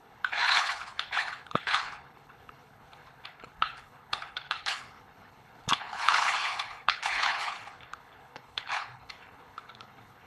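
Toy-grade radio-controlled car driving in several short bursts on a wooden floor: its small electric drive motor and plastic gearing whirring and rattling, with clicks, stopping and starting between bursts.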